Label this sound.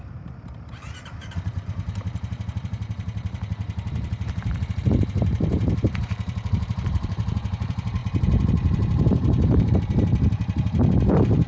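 ATV engine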